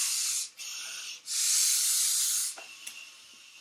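A rubber balloon being blown up by mouth: two long, breathy blows into it, the first ending just under a second in and the second from about a second and a half to nearly three seconds, with a softer breath between them.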